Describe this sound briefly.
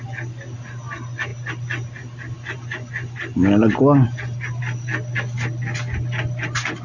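Coconut milk boiling in a wok, with irregular small pops and crackles of bursting bubbles over a steady low hum.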